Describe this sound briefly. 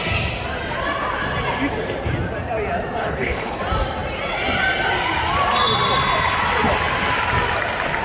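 Indoor volleyball game: repeated ball hits and thumps with crowd and player voices, echoing in a large gym.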